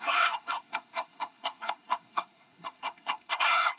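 Hens clucking in quick short notes, with two louder, longer calls, one just after the start and one near the end.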